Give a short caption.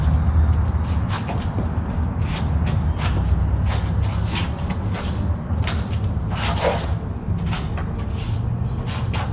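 Two people blade-sparring.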